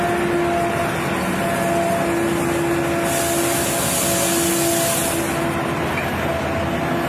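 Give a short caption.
Port cargo-handling cranes working grab buckets over a ship's hold: steady engine-and-machinery drone with a held whine.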